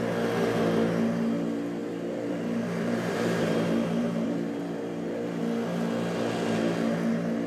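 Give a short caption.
Hoover Junior U1104 upright vacuum cleaner running on carpet.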